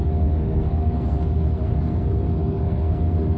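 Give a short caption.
Turboprop airliner's engines and propellers running at low power, heard from inside the cabin: a steady drone with a constant hum that doesn't change in pitch.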